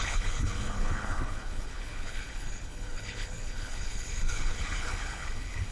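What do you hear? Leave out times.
Whine of a Gaui X3 radio-controlled electric helicopter's motor and rotors in flight, swelling and fading in pitch and loudness as it passes, over wind rumbling on the microphone.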